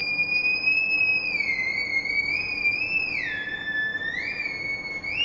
tondate.de: deutsches museum, halle - tondatei.de: deutsches museum, theremin
dilettantisches spiel mit dem theremin